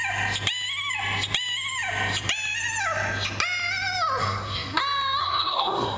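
Vinyl record played on a turntable and turned by hand, the stylus giving a repeating pitched phrase about once a second. Each repeat starts with a click and slides down in pitch at its end.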